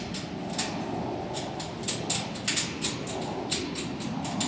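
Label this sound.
wire mesh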